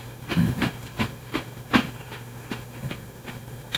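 Someone chewing a crunchy tortilla chip topped with hot sauce: quiet, irregular crunches and clicks, over a steady low hum.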